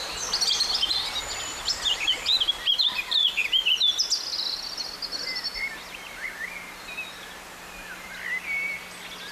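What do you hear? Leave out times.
Great tit nestlings in the nest box giving high, thin begging chirps in rapid bursts that come and go several times.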